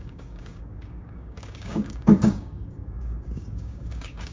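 Kraft-paper mailer rustling and crinkling under a kitten playing on it, in scattered light strokes, with one short louder burst about two seconds in.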